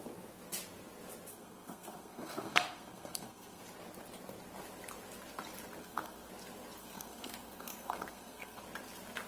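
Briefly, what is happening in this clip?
A dog biting and chewing on a cabbage: scattered crisp crunches and crackles.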